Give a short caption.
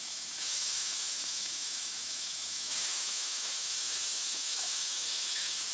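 Meat sizzling steadily as it cooks over a fire, with scattered sharp clicks.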